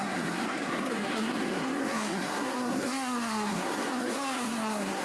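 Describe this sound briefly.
Aprilia RS 250's two-stroke V-twin running.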